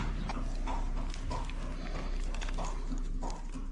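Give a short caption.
Metal roller chain links clinking and rattling in the hands as a new BMW N45 oil pump chain is worked onto its sprocket, many short irregular clicks, over a low steady hum.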